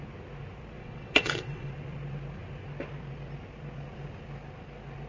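Small chrome socket from a VEVOR socket set giving a sharp metallic clink about a second in, a quick double strike with a brief ring, then a fainter click about two and a half seconds in. A steady low hum runs underneath.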